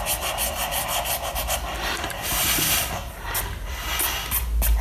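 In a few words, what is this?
eraser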